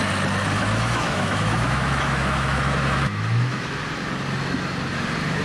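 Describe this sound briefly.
Toyota Land Cruiser HDJ80's 4.2-litre turbo-diesel engine working under load as the truck crawls up a muddy rut, its revs rising and falling with the throttle.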